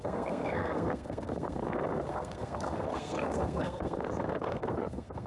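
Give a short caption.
Strong, gusty hurricane wind buffeting the microphone, a dense rushing noise with rain mixed in.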